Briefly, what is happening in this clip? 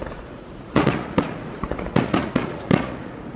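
Aerial firework shells bursting in a continuous barrage.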